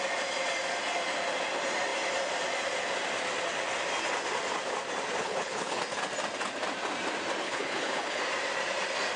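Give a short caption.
Freight cars of a mixed freight train rolling past close by, non-stop. The steel wheels clatter steadily over the rail joints.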